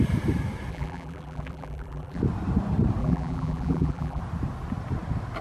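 Wind buffeting the microphone, irregular low rumbling gusts.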